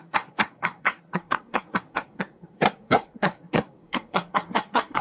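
Silicone pop-it fidget toy bubbles being pressed one after another, a quick, even run of sharp pops about four or five a second.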